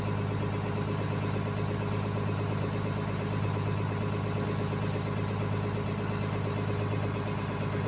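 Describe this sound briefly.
Boat engine running steadily, an even drone with a low hum that holds at one pitch throughout.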